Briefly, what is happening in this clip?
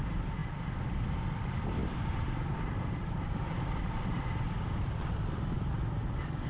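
Steady rumbling noise of a moving road vehicle.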